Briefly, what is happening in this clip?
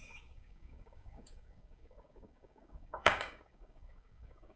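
Small electric precision screwdriver running in two short bursts as it backs screws out of a laptop's metal shield plate.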